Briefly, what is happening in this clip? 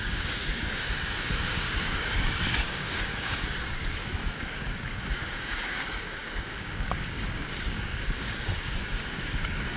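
Rushing whitewater of a river rapid, with wind buffeting the microphone.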